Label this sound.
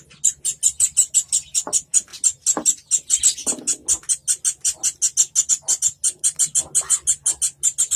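bird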